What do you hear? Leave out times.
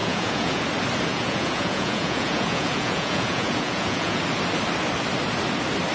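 Tall multi-tiered waterfall cascading over rock: a steady, unbroken rush of falling water.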